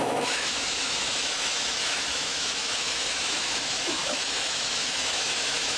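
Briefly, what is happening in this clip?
Miller 375 Xtreme air plasma torch on a CNC table cutting thin aluminum sheet: a steady hiss of the arc and air jet.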